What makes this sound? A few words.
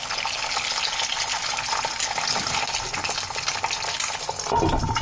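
frying eggs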